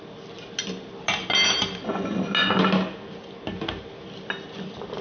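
Metal tongs clinking against a stainless steel mixing bowl as tossed salad is lifted out for plating: several separate clinks, the loudest ringing briefly about one and a half seconds in.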